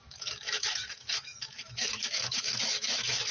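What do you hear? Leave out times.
Crinkling rustle of plastic instant-noodle wrappers and foil seasoning sachets being handled. It comes in two spells.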